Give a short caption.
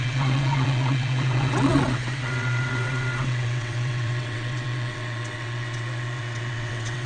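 Desktop FDM 3D printer printing.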